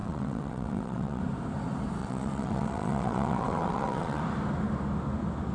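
Steady engine and road noise heard inside a car's cabin while it creeps along in a traffic jam.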